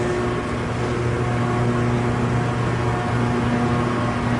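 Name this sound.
hum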